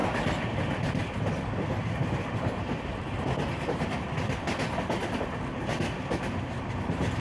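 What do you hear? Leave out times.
Train running along the track: a steady rumble with frequent sharp clicks of the wheels over rail joints.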